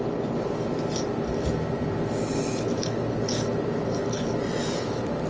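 Knife faintly slicing and scraping through a boneless beef chuck roast, separating the muscles from the fat and membranes: a handful of short scrapes over steady, faint room noise.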